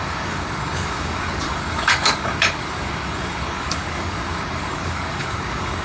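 Steady background hiss, broken by three short sharp clicks or knocks in quick succession about one and a half seconds in.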